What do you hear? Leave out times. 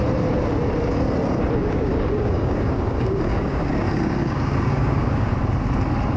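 Off-road motorcycle engine running under way on a dirt track, its note rising and falling a little with the throttle, over a steady rush of wind and road noise.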